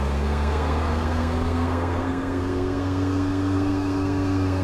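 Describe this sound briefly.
BMW R 1250 GS boxer-twin engine under a rider's throttle.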